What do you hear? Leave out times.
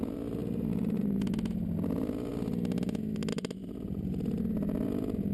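Dirt bike engine running steadily at idle close by, loud and even with no clear revving.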